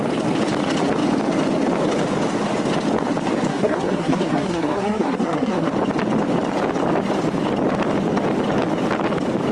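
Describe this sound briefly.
A British Rail Class 33 diesel locomotive's Sulzer eight-cylinder engine working steadily under power, heard close by from a moving train with wind rushing over the microphone.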